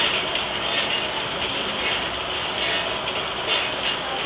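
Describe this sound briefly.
Steam-powered circular sawmill running without cutting: a steady mechanical clatter of the turning blade and carriage gearing, with irregular light clicks.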